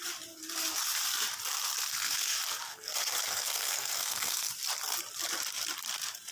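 Plastic instant-noodle packets crinkling and crunching loudly as they are handled.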